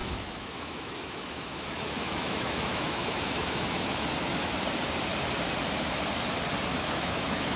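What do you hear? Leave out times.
A 75 m waterfall, Kiyomizu Falls, pouring into its plunge pool.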